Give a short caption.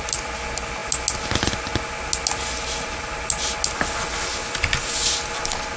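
Scattered sharp clicks of a computer mouse and keyboard, some in quick pairs, over a faint steady hum.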